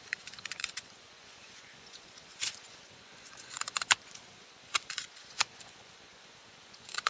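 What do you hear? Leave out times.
A straight knife slicing small chips downward off the sides of a spruce spoon blank: crisp cuts and snaps of the wood coming away, in short irregular clusters.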